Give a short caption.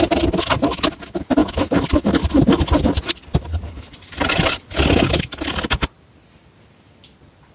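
Irregular scratching and scraping of a hand tool working wood.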